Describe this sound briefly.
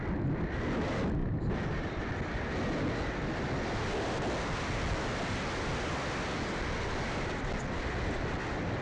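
Loud rushing wind and airflow noise buffeting the microphone of a keychain camera riding on a flying RC sailplane. It surges and eases, with a few brief lulls.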